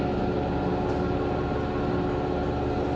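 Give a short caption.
Pressure washer running steadily, its motor and pump giving a constant hum under the hiss of the water jet spraying a soaked rug.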